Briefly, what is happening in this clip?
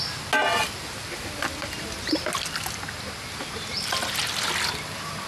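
Water sloshing as leafy greens are washed by hand in an aluminium bowl.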